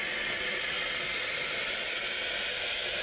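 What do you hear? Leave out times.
Kitchen mixer tap running steadily, its stream filling a plastic jug with tap water as an even hiss.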